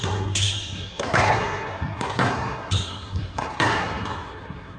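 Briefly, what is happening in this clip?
A squash rally.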